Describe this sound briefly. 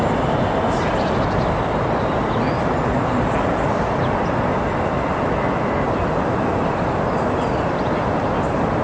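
Class 805 bi-mode multiple unit approaching from a distance: a steady, even rumble that does not change.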